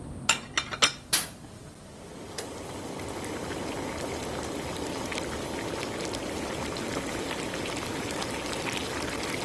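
A few sharp clicks about half a second in, then a pot of stew cooking on a gas burner, bubbling and sizzling steadily while a metal spoon stirs through it.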